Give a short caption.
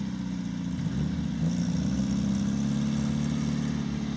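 Willys jeep's four-cylinder engine working off-road, revving up and down in pitch as it crawls over rough ground.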